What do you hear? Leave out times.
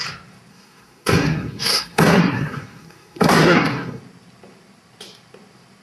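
A run of about six sudden, loud thuds and noisy bursts from a stage fight: performers' bodies and bare feet striking and landing on a wooden stage floor, one falling.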